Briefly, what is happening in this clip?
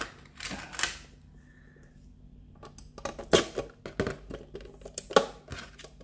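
Clear plastic display case being handled and prised open by hand.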